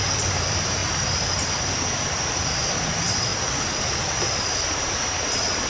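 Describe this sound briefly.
A dusk chorus of crickets: a steady high-pitched trill over a faint even hiss.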